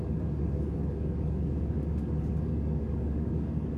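Steady low rumble of an Airbus A320-200 in flight, heard inside the cabin: engine and airflow noise.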